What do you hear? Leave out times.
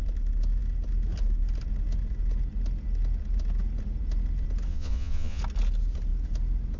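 Volvo 740 GL driving: a steady low engine and road rumble, with a few sharp clicks and small rattles now and then.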